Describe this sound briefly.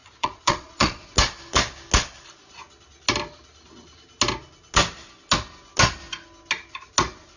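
A hammer striking a steel punch to drive the worn pin out of a Chevy Impala door hinge held in a bench vise.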